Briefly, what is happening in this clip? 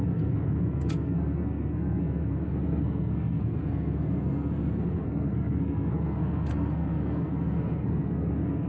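Car driving on a city road: the steady low rumble of engine and tyres, with a few brief clicks.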